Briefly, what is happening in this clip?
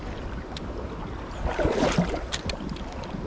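Shallow river water running and rippling, with a few louder swishes along the way.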